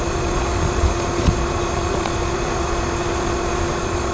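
Steady hiss and electrical hum of the recording's background noise, with two faint clicks about one and two seconds in.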